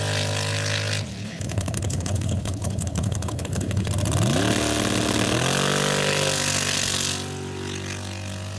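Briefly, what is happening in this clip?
Supercharged engine of a dirt drag truck running steadily at the line.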